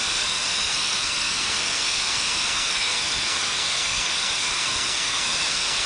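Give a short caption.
Compressed air being blown down from a steam locomotive that runs on compressed air instead of boiler steam, venting to drop its air pressure.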